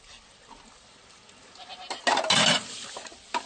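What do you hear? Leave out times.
Metal pots and dishes clanking as they are washed in metal basins.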